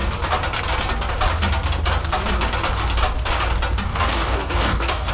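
Raindrops tapping in quick, irregular ticks, over a steady low rumble.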